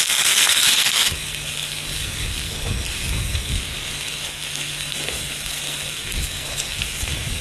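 Vegetables sizzling and crackling on a hot grill, a loud steady hiss with sharp pops that cuts off suddenly about a second in. A quieter open-air background follows, with low rumbling and a faint steady low hum.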